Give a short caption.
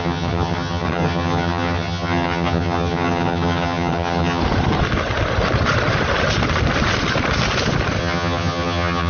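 Passenger train carriage running over the track, heard through an open window: a steady rumble and clatter of wheels on rails with rushing wind.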